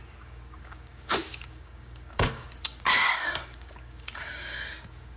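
Close-up eating and handling noises from Doritos tortilla chips: a couple of sharp clicks, a heavy thump near the middle, then two bursts of crunching.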